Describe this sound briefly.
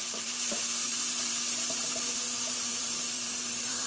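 Marinated bite-size pork pieces hitting hot cooking oil in a pan: a loud sizzle that starts all at once and slowly dies down.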